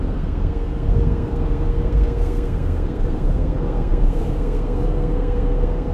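Car cabin noise at highway speed: a steady low rumble of tyres on the road and the engine, with one thin steady hum held at a single pitch throughout.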